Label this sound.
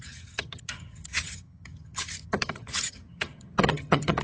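pistol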